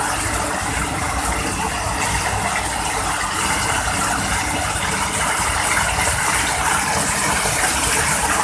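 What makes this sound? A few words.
water outlet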